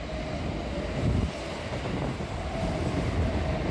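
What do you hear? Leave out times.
Kintetsu electric train passing through the station platform, its rumble growing louder as it nears and runs alongside.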